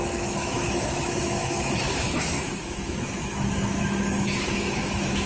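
Automated card-packaging machine running with a steady mechanical hum, broken by one brief loud hiss about two seconds in.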